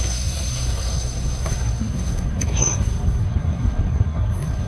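Heavy wrecker's diesel engine running steadily, with a hiss of released air fading away during the first second.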